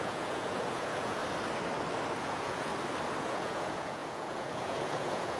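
A rushing forest stream: the steady, even noise of fast-flowing water.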